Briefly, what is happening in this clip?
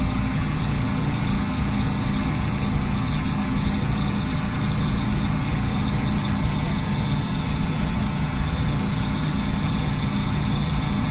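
Mammoth HVAC unit running, a steady hum with rushing air from its blower and compressor, the compressor still on though it should have shut off.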